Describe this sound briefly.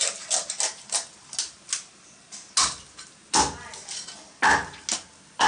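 A cleaver chopping a chicken into pieces on a cutting board.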